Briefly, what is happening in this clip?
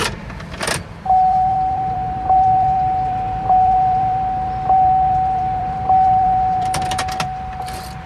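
Car ignition key clicking as it is inserted and turned to ON.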